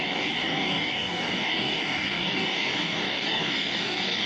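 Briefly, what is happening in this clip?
Turbofan engines of a Cessna Citation II jet spooling up.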